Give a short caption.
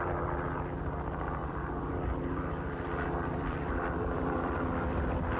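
Distant helicopter in flight: a faint, steady hum of its rotor and engine, made of several held tones.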